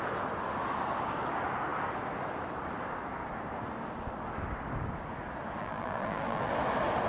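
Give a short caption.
Motorway traffic going past.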